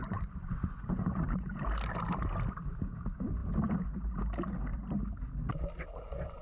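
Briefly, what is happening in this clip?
Sea water slapping and sloshing against an action camera held at the waterline, with irregular splashes and a low rumble.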